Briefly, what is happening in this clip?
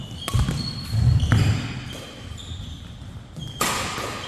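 Badminton doubles rally in an echoing hall: rackets striking the shuttlecock and shoes squeaking and thudding on the court floor.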